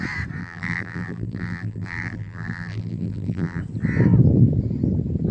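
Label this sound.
crow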